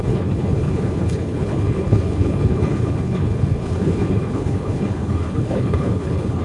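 Cabin noise of an Embraer E195 at takeoff and initial climb, heard from a seat over the wing: a steady low roar from its GE CF34 turbofans, with a faint steady high whine.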